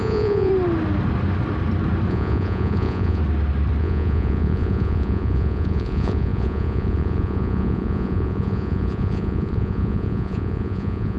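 Inside a Honda car at about 85 mph: steady engine drone and road noise, with a brief falling tone about half a second in.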